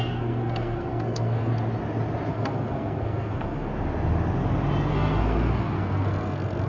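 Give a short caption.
Motorcycle engine running steadily with the rear wheel turning on the stand.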